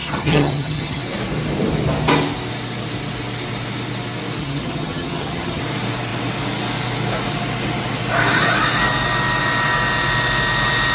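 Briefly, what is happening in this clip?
Fadal 904-1 CNC vertical machining center's spindle spinning up.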